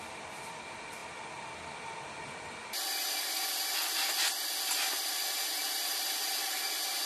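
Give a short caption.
Steady mechanical whir of a kitchen range-hood fan.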